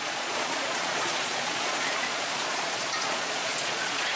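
Rain falling steadily, a dense even hiss, with a few light ticks in the second half.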